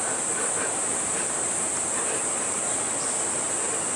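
Steady high-pitched chorus of insects, an unbroken shrill hum with a faint even background hiss beneath it.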